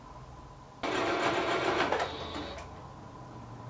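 Electric Singer sewing machine stitching a skirt hem: it starts abruptly about a second in, runs fast for about a second, then eases and stops just under three seconds in.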